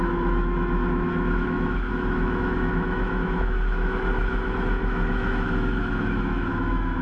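Zero SR electric motorcycle's motor whining steadily while riding at speed, over wind and road noise. The whine's pitch drops a little near the end as the bike eases off.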